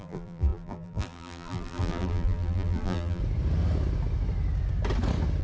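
Harley-Davidson Road Glide's V-twin engine running. About two seconds in it becomes suddenly much louder and then runs steadily and loudly.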